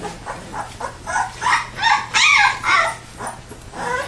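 Kuvasz puppies play-wrestling, giving a run of short yips and play barks, with one louder, high yelp about halfway through.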